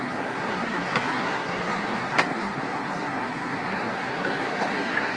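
Steady outdoor street background noise, a faint even hiss with no single clear source, with two faint clicks about one and two seconds in.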